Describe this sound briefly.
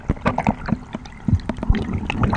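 Sea water sloshing, splashing and gurgling around a freediver, with rushes of bubbles as the fins kick, and louder surges of splashing at the surface.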